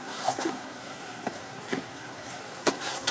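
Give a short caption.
Irregular light taps and scrapes of a kitchen knife on a plastic cutting board as strips of dried tofu are sliced and moved about.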